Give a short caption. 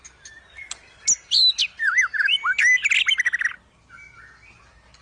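Male white-rumped shama (murai batu) singing.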